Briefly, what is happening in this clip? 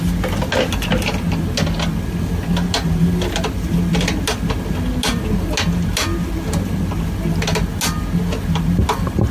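Sharp metallic clicks and taps at uneven intervals as pliers grip and turn the fitting of a caster wheel on a steel folding-desk frame, over a steady low hum.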